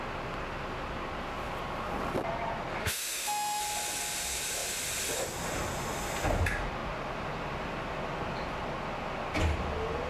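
Electric train's compressed-air system venting: a sudden loud hiss lasting about two and a half seconds, over the steady running noise of a train at a station. A couple of dull thumps follow.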